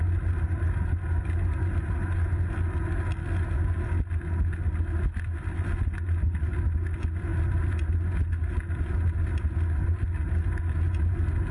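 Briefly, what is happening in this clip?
Steady, loud low rumble of wind and road vibration picked up by a seat-post-mounted GoPro Hero 2 on a moving road bike.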